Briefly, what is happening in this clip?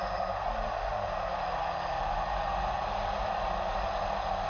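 Blade 350 QX3 quadcopter's four brushless motors and propellers running at a steady pitch, heard close up through the camera mounted on the drone as it flies.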